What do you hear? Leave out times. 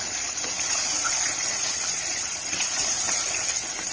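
Steady hiss of thick mutton gravy bubbling on the heat in a steel saucepan while it is stirred with a wooden spoon.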